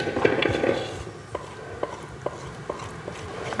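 A wooden spoon scraping thick, set lemon-egg cream around the inside of a saucepan for about a second. Then comes a series of sharp, separate knocks of the spoon against the pan.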